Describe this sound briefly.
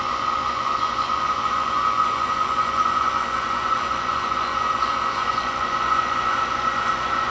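Electric A/C vacuum pump running steadily with a high whine, evacuating a car's air-conditioning system through a manifold gauge set to draw out air and moisture.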